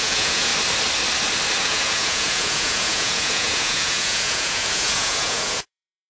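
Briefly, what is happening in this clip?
Dry ice blaster nozzle spraying: a loud, steady hiss of compressed air and dry ice pellets blasting chewing gum off a subway car's metal floor plate.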